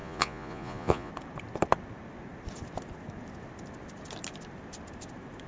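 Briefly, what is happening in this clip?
Scattered light taps and clicks from small objects being handled, about a dozen at uneven intervals.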